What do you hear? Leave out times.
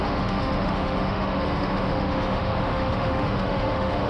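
Tugboat's diesel engine running steadily: a loud, constant drone with a steady whine on top and no change in pace.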